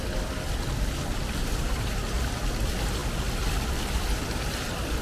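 Steady rushing outdoor background noise with a low rumble underneath, like running water or distant traffic.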